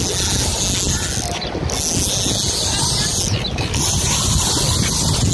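Spinning reel being cranked to wind in line, a steady mechanical whirr broken by two short pauses.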